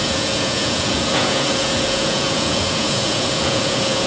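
Steady machinery drone in a working whiskey still house: an even rushing noise with a constant hum tone, unchanging throughout.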